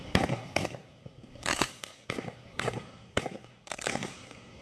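Aerial consumer fireworks going off: a rapid, irregular string of about ten sharp bangs and pops over five seconds, with crackling between the reports.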